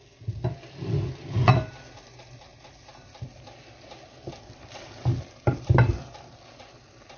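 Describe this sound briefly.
Wooden spatula scraping and knocking against a dark metal pan as thick cooked spinach and chana dal is served out into a serving bowl, in scattered short scrapes and taps.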